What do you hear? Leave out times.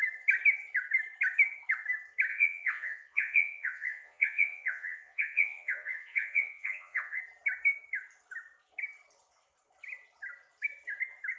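Yellow-vented bulbul (trucukan) singing.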